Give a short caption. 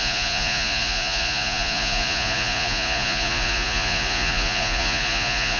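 Sport motorcycle cruising at a steady speed: the engine runs evenly under a constant rush of wind noise, with no change in pace.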